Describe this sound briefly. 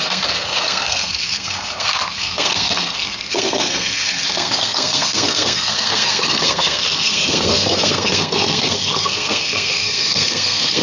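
Battery-powered Plarail Thomas the Tank Engine toy train running on plastic track.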